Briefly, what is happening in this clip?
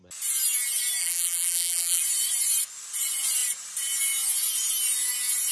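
Angle grinder with a sanding disc grinding a steel knife blade.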